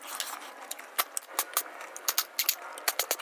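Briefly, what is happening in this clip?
Close-miked mouth sounds of a person eating freshwater snails in curry by hand.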